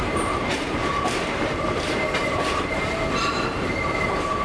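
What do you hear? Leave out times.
Kawasaki R142A subway train running along the platform and slowing as it pulls in.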